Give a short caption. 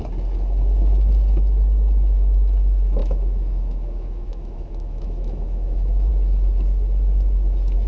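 Jeep Wrangler JK driving a rough dirt trail.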